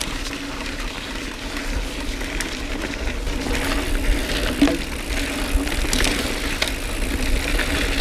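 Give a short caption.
Mountain bike rolling fast over dirt singletrack: tyre noise and low rumble, with frequent sharp clicks and rattles from the bike.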